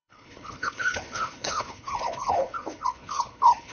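Young Collie, Saint Bernard and Great Pyrenees cross puppies whimpering. The sound is a quick run of short, high-pitched whines, several a second, each dropping in pitch.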